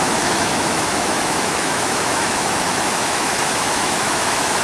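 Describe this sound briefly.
Ocean surf breaking on the shore: a steady, even rush of water noise with no clear gaps between the waves.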